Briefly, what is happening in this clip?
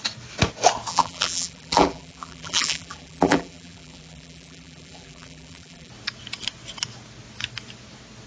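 Hands handling a plastic surprise egg and a wooden toy train car: scattered clicks and knocks.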